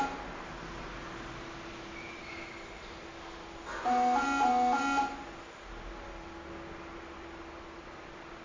Reverse vending machine located in an underground carpark, located underneath the Kaunas bus station. Apparently stuck or broken, it keeps repeating a constant "not working" sound signal. Recorded with ZOOM H5.
Kauno apskritis, Lietuva, 22 April 2021, 21:16